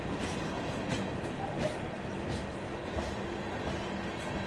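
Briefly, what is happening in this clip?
Freight train cars rolling past: covered hoppers, a tank car and high-sided trash gondolas, their steel wheels clacking on the rails in a steady rumble with scattered sharp clicks.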